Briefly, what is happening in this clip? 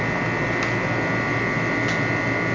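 Steady electrical hum with a high whine, and a few faint, scattered clicks of a screwdriver working the retaining screw of a mortise lock's cylinder.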